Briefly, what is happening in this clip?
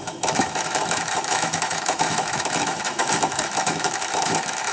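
Sped-up, reversed recording of a fireworks display: the bangs and crackles run together into a dense, rapid rattle like a ratchet.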